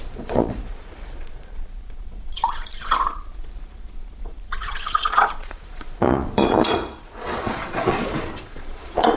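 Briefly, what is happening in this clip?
Liquor poured from a glass decanter into two glass tumblers in two short pours.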